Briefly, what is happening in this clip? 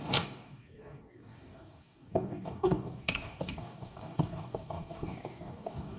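Metal clicks, clinks and scrapes of hand work on a steel lever door handle and its backplate, including a screwdriver turning out a backplate screw, with several sharp louder clicks along the way.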